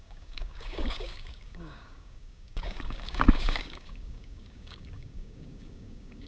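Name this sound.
fish splashing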